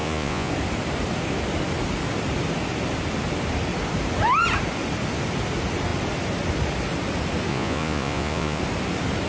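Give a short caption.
Steady rushing background noise.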